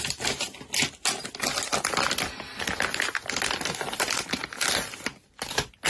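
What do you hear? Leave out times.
Clear plastic bag crinkling in quick, irregular crackles as hands work it open.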